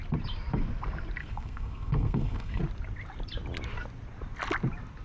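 Wooden paddle working a small wooden outrigger canoe, giving a handful of sharp knocks against the hull over a low wash of water.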